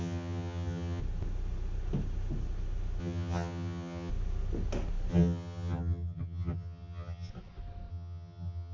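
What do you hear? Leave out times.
A parked car running, heard from inside its cabin.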